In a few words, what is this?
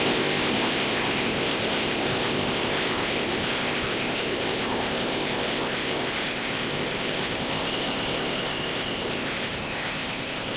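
subway train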